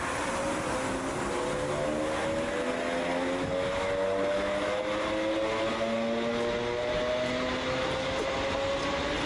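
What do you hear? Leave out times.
Two coupled Class 321 electric multiple units pulling away from a station stop.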